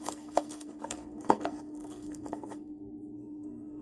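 Small plastic clicks and knocks from handling interchangeable power-plug adapters, a handful of them in the first three seconds, over a steady low hum.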